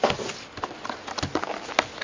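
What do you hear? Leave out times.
Plastic shrink-wrap torn and crumpled off a sealed cardboard box of trading cards, a busy run of crinkling and tearing with knocks as the box is opened and its packs are handled and set on the table.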